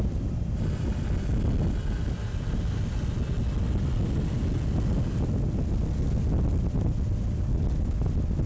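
Strong wind buffeting the microphone: a loud, steady, low rumble, with a stretch of rushing hiss from about half a second in to about five and a half seconds in.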